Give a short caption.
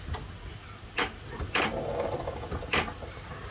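About six short, sharp clicks at irregular intervals.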